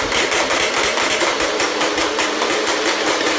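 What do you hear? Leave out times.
Two Nerf Rival Nemesis blasters, one on a Rival battery pack and one on a 2S LiPo, with their flywheel motors running at speed.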